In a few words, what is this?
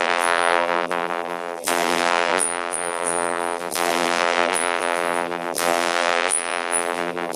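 rifle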